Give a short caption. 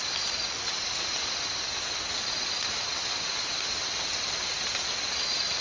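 Steady chorus of forest insects: a continuous high-pitched whine, unchanging throughout, over an even background hiss.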